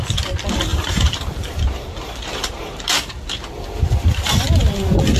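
Brown paper bag rustling and crinkling as a potted plant is lifted out of it, with one sharp crackle a little past halfway, over a steady low rumble.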